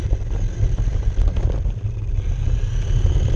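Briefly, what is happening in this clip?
Low rumble and rattle of an RC car rolling over asphalt, picked up by a GoPro mounted on the car itself, with a steady whine running over it.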